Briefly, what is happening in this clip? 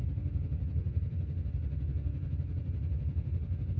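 Low, steady rumbling drone with no clear pitch.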